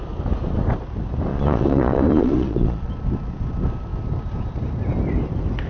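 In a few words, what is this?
RC plane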